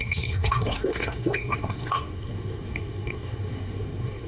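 Olive oil glugging out of a bottle as it is poured into a frying pan: a quick run of faint glugs and drips that stops about two seconds in.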